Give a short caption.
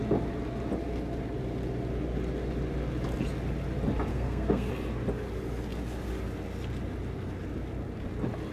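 Steady hum of a car's engine and cabin as it creeps along, with scattered light ticks of rain on the car's body and windshield.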